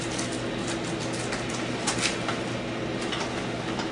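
Soft rustling and a few light taps from trading cards and mail envelopes being handled, over a steady low hum.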